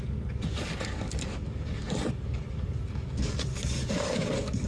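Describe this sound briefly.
Wind buffeting a car, heard from inside the cabin as a low rumble and hiss, with scattered knocks.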